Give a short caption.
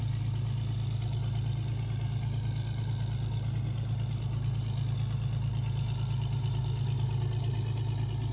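Heavy diesel engine running at a steady speed with a constant drone, from the machinery of a suction dredge and excavator at work.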